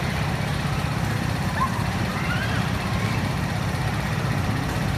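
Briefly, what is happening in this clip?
Amusement ride's machinery running with a steady low drone.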